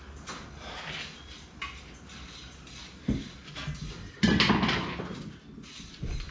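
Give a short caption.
Metallic clanks and knocks of hand work on a boat's inboard engine.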